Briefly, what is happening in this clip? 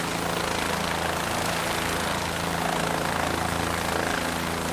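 MQ-8C Fire Scout unmanned helicopter hovering close by: the steady drone of its rotor and single turboshaft engine, a low even hum under a wide rushing wash of air.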